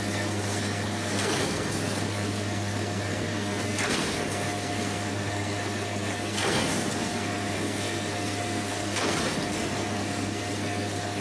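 High-speed wire straightening and cutting machine running: a steady hum and whirr from its drive and straightening section, with a short sharp clack about every two and a half seconds, five times, as the cutter shears off each length of wire.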